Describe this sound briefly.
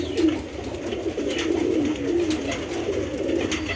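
Domestic pigeons cooing continuously, calls overlapping.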